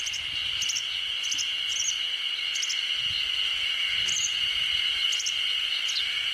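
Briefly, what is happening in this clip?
A steady, dense insect chorus with a high buzzing drone, and many short, high bird chirps scattered over it.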